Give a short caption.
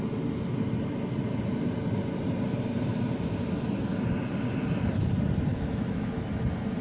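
Caterpillar 745 articulated dump truck's diesel engine running steadily, heard from inside the closed cab, with a constant hum over the low rumble.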